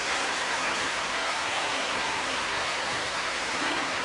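Steady hiss of rain falling on wet pavement, at an even level throughout.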